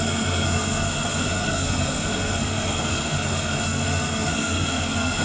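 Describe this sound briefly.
Bathroom ceiling exhaust fan, about ten years old, running with a loud, steady drone: a low hum and several steady whining tones. This is the abnormal noise of the worn fan, which came back a year after the fan was cleaned of dust.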